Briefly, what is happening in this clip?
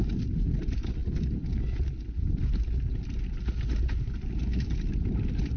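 Mountain bike ridden fast down a dirt trail, heard from a body-mounted GoPro: a steady low rumble of wind and tyres on the ground, with frequent sharp clicks and rattles as the bike goes over bumps.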